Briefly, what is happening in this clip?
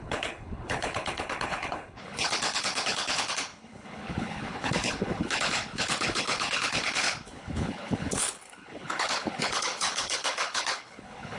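Steel bar clamps on a round-wood frame being worked and tapped with a hammer.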